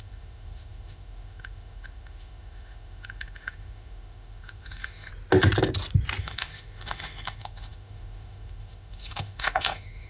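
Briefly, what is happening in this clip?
Small plastic clicks and snaps from a Gator Panic gacha toy alligator being handled and its plastic parts fitted together.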